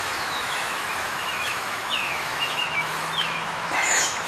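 Steady outdoor background noise with a few short bird chirps between about two and three seconds in, then a brief rustle near the end.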